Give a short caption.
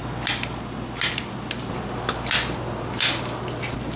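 Kitchen work on raw beef intestines.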